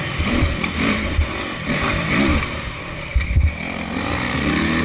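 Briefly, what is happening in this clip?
Motocross dirt bike ridden hard, heard from on board: the engine revs up and falls away again and again with throttle and gear changes. Sharp knocks are scattered through it.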